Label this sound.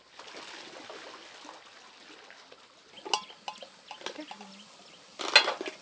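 rooster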